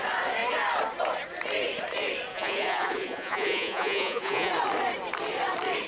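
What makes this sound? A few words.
crowd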